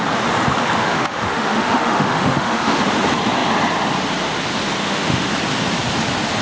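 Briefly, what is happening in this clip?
Steady, loud rushing of flowing river water.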